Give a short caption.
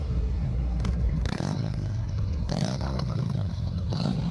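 Vehicle engine revving over and over, its pitch swinging up and down.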